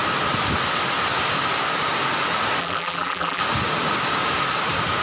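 Heavy rain pouring down in a steady hiss, with a couple of faint low thumps.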